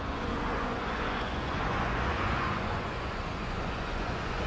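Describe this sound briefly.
Diesel engine of a Stagecoach double-decker bus pulling away round a roundabout and passing close by.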